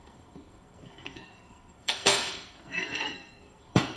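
Metal clutch parts clanking and ringing: two sharp clinks about two seconds in, a rattling clatter a second later, and a sharp knock right at the end. These come from the Can-Am Maverick X3 primary clutch being handled and set onto a steel holding fixture on the bench.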